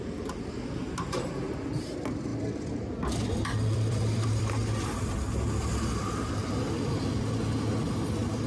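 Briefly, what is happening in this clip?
A few sharp metallic clicks as the motorcycle's locking fuel cap is opened.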